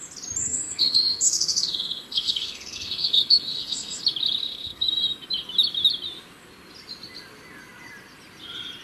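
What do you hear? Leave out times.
Small songbirds singing.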